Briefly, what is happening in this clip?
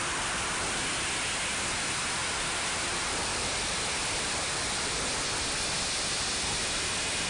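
Harsh noise wall: a loud, dense, unbroken mass of static that holds almost unchanged throughout, with only slight shifts in its grain.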